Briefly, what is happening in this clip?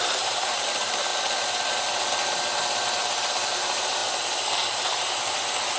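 Scattered light clicks and knocks as Oreo cookies are handled.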